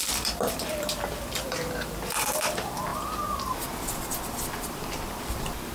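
Soft clicks, scrapes and rustles of eating and handling food and utensils at a table, with a spoon scraping a jar. A faint tone slowly dips and rises in the middle.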